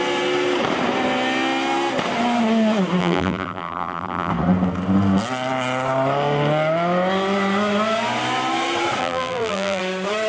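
Peugeot 206 rally car's engine pulling hard at racing revs. The pitch climbs through the gears and falls steeply twice as the car brakes and downshifts for corners.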